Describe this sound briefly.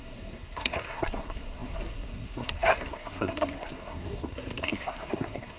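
Canoe being paddled: irregular small splashes and trickles as the paddle dips and water laps against the hull.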